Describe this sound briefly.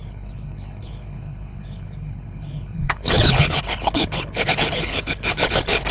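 Nearly grown blue tit nestlings scrabbling and shuffling in a wooden nest box, close to the microphone: long bursts of rapid scratchy rustling and scraping.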